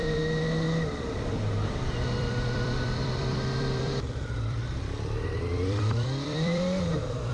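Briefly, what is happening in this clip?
Kawasaki ZXR250 inline-four motorcycle engine pulling away and accelerating through the gears. Its pitch climbs with the revs and drops at each gear change, several times over.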